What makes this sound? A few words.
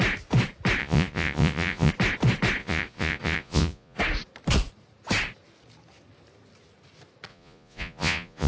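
blows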